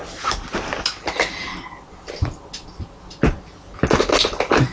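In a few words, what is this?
plastic boxes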